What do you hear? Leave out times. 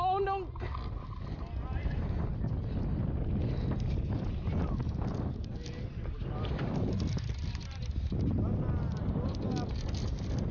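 Wind buffeting the microphone on an open boat at sea, a steady low rumble.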